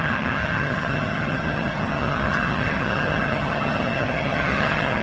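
Steady running of a parked Airbus A320neo jet airliner heard across the apron: an even low rumble with a faint steady high whine.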